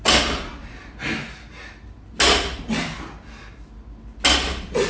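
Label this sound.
breathing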